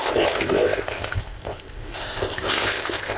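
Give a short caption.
Water splashing and sloshing as bass are let go over the side of a boat and lifted out of its livewell, in several separate splashes with knocks from handling.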